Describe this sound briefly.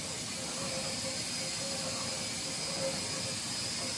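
CNC gantry cutting torch cutting through steel plate: a steady loud hiss, with a steady hum and a high whistle running through it.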